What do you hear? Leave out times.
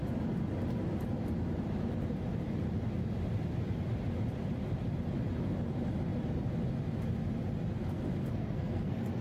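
Jet airliner cabin noise in flight: a steady, loud, low rumble of engines and rushing air heard at a window seat.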